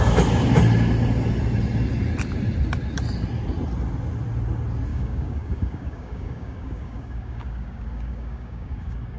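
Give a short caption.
CrossCountry Voyager diesel multiple unit going past close by: the low drone of its underfloor diesel engines and a run of sharp wheel clicks over the rail joints.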